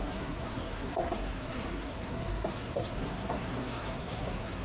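Marker pen writing on a whiteboard: a series of short strokes, the sharpest about a second in and again near three seconds.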